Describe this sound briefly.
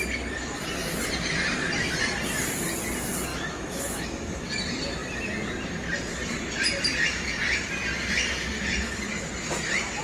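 A chorus of birds calling and chirping at dusk.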